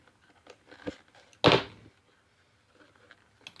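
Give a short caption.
Hand saddle stitching of a leather holster: thread drawn through the stitch holes of the toe plug and the leather handled, heard as scattered short rasps and rustles.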